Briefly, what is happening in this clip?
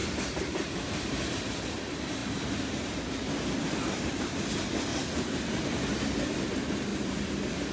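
Freight cars rolling past close by: a steady rumble and clatter of steel wheels on the rails.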